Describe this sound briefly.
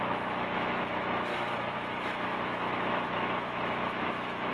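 Gasoline four-stroke engine of a Brush Master 445cc wood chipper running steadily, with a few short knocks now and then.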